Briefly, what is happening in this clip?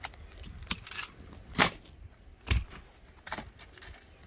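Scattered sharp clicks and knocks of shingles and metal flashing being handled and set on a roof deck.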